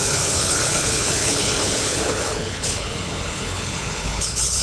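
Steady, loud workshop noise, a dense hiss over a rumble. It eases a little about halfway through, and a low rumble builds near the end.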